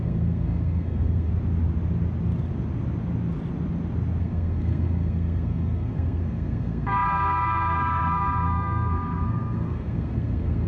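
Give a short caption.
E257 series electric train standing at a platform over a steady low hum.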